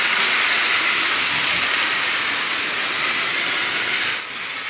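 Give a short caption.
Lego 9V trains running on plastic track: a steady whirring and rattling of the train motors and wheels.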